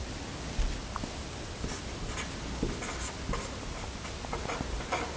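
Felt-tip marker writing on paper: faint, short scratchy strokes as letters and lines are drawn.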